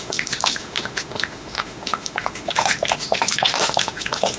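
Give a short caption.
Cats eating canned wet cat food: dense, quick wet chewing and licking clicks at a plate and from fingers, in clusters.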